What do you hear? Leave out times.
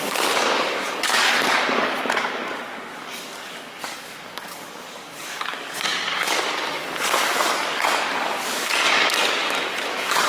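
Ice hockey goalie's skates scraping the ice and his pads and stick knocking as he moves through a drill. About a dozen sharp, irregular scrapes and knocks echo in the rink.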